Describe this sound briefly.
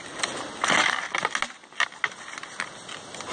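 Snow crunching under skis and boots as the skier shifts and crouches, with a few sharp clicks from handling the metal buckles of the ski bindings.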